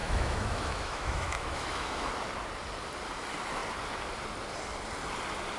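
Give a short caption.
Gulf surf washing onto a sandy beach.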